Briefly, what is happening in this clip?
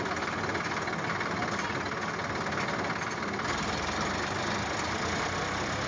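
Tractor diesel engine running loud and steady close by.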